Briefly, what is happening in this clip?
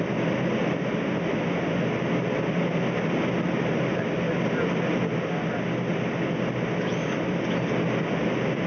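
Steady flight-deck noise of a Boeing 767 on approach with the landing gear down.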